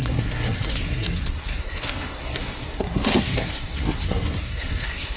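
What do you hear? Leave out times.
Mountain bike rolling down a dirt trail: wind rumbling on the camera microphone, with tyres on dirt and the bike rattling in quick, irregular clicks and knocks over the bumps.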